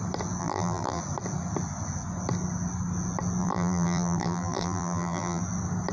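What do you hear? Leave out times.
Steady high-pitched insect drone with a low steady hum beneath, broken by about a dozen sharp, irregularly spaced clicks.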